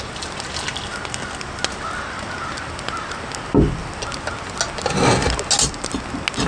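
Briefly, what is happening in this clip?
Metal camp pot and cup clinking and knocking.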